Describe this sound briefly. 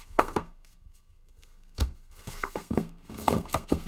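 Hands opening and handling a cardboard trading-card box: irregular taps, knocks and scraping, with some tearing.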